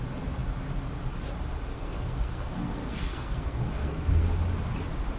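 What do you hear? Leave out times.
Red pencil sketching on sketchbook paper: a series of short, scratchy strokes at an irregular pace, over a faint low hum.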